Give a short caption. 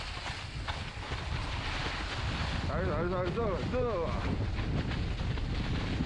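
Wind buffeting the microphone over the steady noise of mountain bike tyres rolling on a dry, leaf-covered dirt trail.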